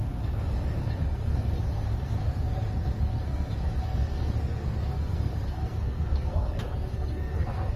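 Cabin noise inside a Haryanto coach on the highway: a steady low rumble of the engine and tyres on the wet road, with a faint regular ticking.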